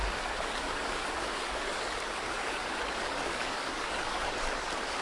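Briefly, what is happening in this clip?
Shallow hill stream rushing over rocks.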